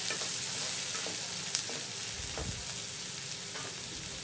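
Chopped onion sizzling steadily as it sautés in hot oil in a kadai, with a few faint ticks.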